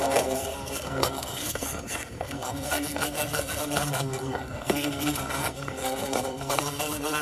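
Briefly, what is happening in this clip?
Insect wings buzzing steadily, wavering in pitch.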